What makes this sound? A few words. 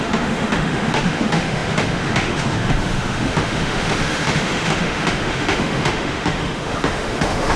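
steam train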